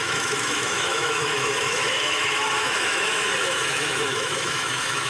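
Vehicle engines running steadily with a wavering pitch, under a heavy high hiss and a squealing edge from a worn videotape recording.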